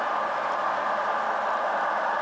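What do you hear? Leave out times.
Garden-scale model F7 diesel locomotive hauling a freight train on outdoor track, a steady running noise that grows slowly louder as the train approaches.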